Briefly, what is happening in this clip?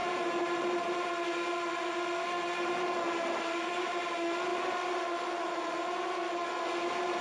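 Walkera F210 3D racing quadcopter's brushless motors and propellers whining at a steady pitch in flight, heard up close from a camera on the frame.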